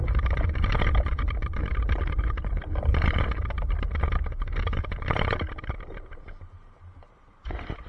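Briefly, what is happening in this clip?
Wind buffeting and handling rumble on a moving action camera's microphone, with many small knocks.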